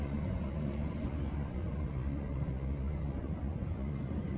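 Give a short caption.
Steady low rumble of outdoor background noise.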